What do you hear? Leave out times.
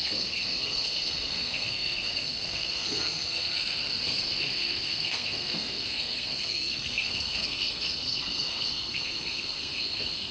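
Night insects, crickets by the sound of it, trilling steadily in a high, continuous chorus.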